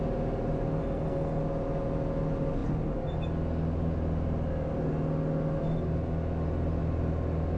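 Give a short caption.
New Holland tractor's diesel engine running steadily under load inside the cab while pulling a round baler.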